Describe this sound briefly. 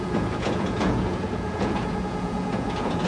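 John Deere tractor engine running steadily and driving the Schuitemaker Feedo feed wagon's roller unloading mechanism through the PTO. It makes a constant mechanical drone with a light whine and some clatter, broken briefly a few times.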